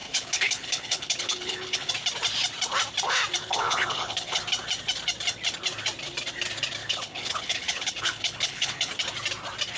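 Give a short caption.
Herons calling at the nest: a rapid, steady ticking chatter.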